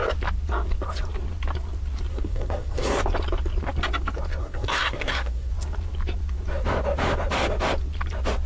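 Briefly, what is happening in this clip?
Close-miked eating sounds of ramen: noodles slurped in a handful of short loud bursts spread through, with wet chewing and small mouth clicks between them. A steady low hum runs underneath.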